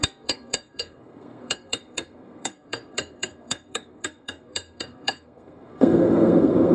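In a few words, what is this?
hammer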